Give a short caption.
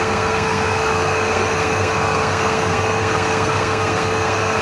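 Steady drone of running machinery, a fan-like rush with a constant mid-pitched hum and a fainter high whine, unchanging throughout.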